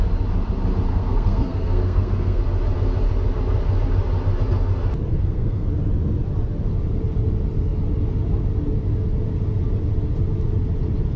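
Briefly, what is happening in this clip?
Steady rumble of the Vande Bharat Express (Train 18), an engineless electric multiple-unit, running at speed, heard from inside the coach.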